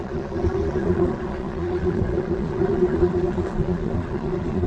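Canal tour boat's engine running steadily: an even, unchanging hum over a low rumble.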